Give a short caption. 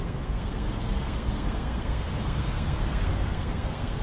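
Steady rushing rumble of jet airliner engines as an aircraft climbs away after take-off, mixed with wind on the microphone.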